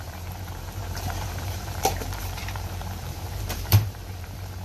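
Tomato pizza sauce bubbling as it simmers in a pot, with two sharp knocks, one about two seconds in and a louder one just before four seconds.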